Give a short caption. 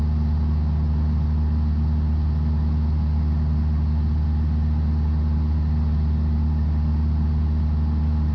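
Cessna 152's four-cylinder Lycoming engine and propeller droning steadily in level flight, a low even hum with no change in power.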